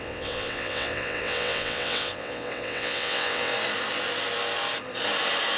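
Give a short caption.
Turning gouge cutting into spinning wood on a lathe.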